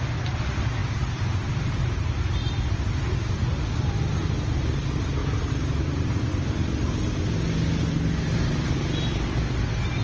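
Steady road traffic noise from motorbikes and cars, a constant low rumble, under the hiss of heavy rain.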